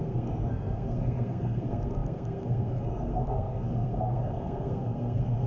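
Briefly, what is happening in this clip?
An MRT Kajang Line metro train running along elevated track, heard from inside the car: a steady rumble of wheels and running gear with a faint steady hum over it.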